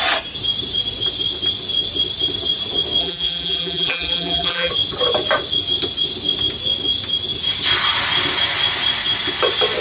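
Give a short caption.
Crickets chirping steadily, with scattered clinks and knocks of clay pots and metal utensils being handled.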